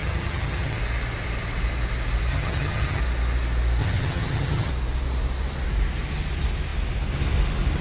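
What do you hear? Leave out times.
Heavy rain beating on a car, heard from inside the cabin over a low engine rumble.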